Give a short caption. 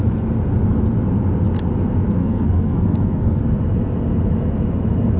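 Steady road and engine noise of a moving car heard from inside the cabin, a low even rumble with a few faint clicks.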